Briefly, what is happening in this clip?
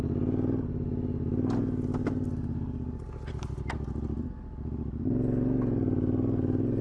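Yamaha Ténéré 700's parallel-twin engine pulling under load up a steep dirt hill climb.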